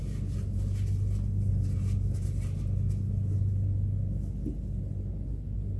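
Blue paper towel rustling and rubbing as metal gun parts are wiped and handled, over a steady low hum that drops away about four seconds in.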